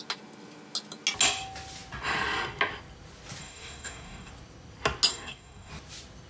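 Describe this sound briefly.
A ceramic plate and omelette slices handled on a plastic cutting board.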